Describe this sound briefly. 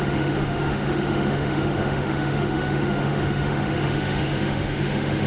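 Outboard motor running steadily, driving a small boat under way, with the rush of water from the boat's wake.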